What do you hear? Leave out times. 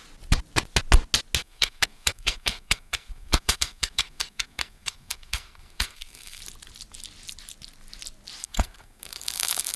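Sandwich-making sounds.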